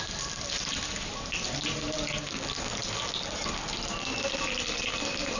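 Besan-battered eggplant slices (beguni) deep-frying in hot oil in a kadai: a steady sizzle with constant small crackles and pops.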